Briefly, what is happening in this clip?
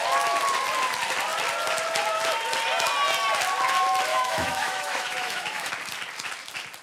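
Audience applauding, with voices calling out and cheering over the clapping.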